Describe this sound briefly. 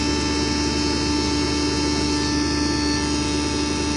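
A 20 HP double-chamber stoneless grinder with blower and cyclone running steadily while grinding split chana dal into besan: a whine of many steady tones over a low hum.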